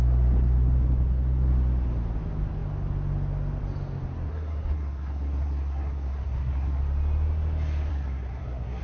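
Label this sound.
car engine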